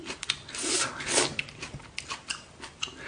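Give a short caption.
Clear plastic cling film crinkling and crackling in irregular bursts as it is pulled back from a styrofoam tray of red chili peppers.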